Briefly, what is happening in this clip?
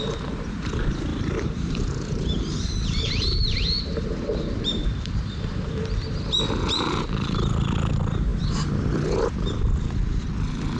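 Domestic cat purring steadily up close while being stroked, with the soft rustle of a hand on its fur.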